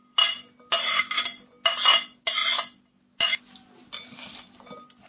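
Metal spoon scraping and clinking against a plate and a glass mixing bowl in four or five short strokes as shredded vegetables are pushed off the plate, ending in a sharp clink about three seconds in. Softer rustling of the vegetables in the bowl follows.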